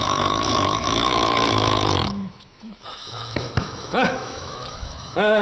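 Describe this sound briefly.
A sleeping man snoring loudly.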